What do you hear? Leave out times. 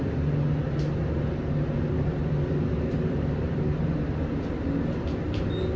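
Delaware hydraulic scenic elevator riding down, a steady hum in the cab with a few light clicks.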